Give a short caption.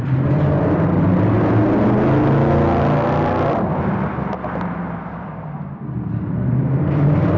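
Mercedes-Benz SLS 63 AMG's 6.2-litre V8 through a MEC Design aftermarket exhaust, accelerating hard as the car drives past, its note rising in pitch.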